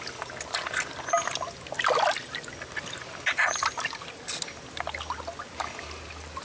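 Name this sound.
water splashing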